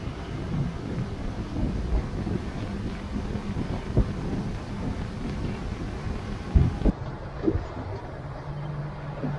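Fishing boat under way on open water, pushed by its 150 hp outboard: a rumbling mix of motor, hull and water noise with wind buffeting the microphone, and a couple of knocks. About three quarters of the way through it changes to a quieter, steadier low hum.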